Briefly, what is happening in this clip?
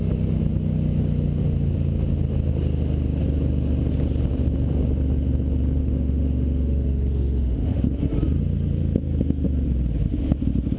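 Ducati Monster's L-twin engine.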